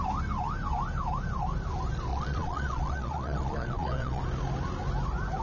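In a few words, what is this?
siren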